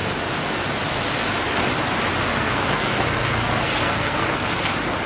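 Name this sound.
wet street traffic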